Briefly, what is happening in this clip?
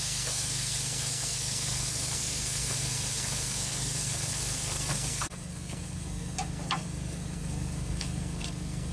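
Chopped chicken sizzling loudly on a flat-top griddle under a steel grill press.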